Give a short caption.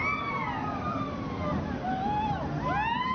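Steel family launch coaster train running along its track with a steady low noise.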